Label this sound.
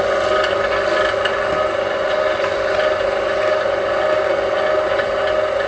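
wire stripper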